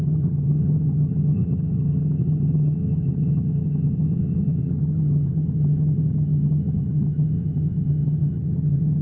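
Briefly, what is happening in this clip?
Steady deep rumble of a Vega rocket's P80 solid-fuel first stage burning as it climbs away, heard from a distance.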